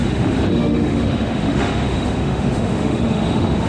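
Steady low rumble of a vehicle engine running.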